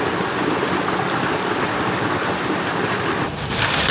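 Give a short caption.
Small rocky stream running over stones, a steady rushing.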